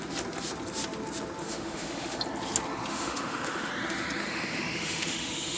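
Gloved hands rubbing, pulling and flexing the rubber refrigerator door gasket, with many small clicks and squishes, over a steady low hum. A faint whine rises in pitch through the second half.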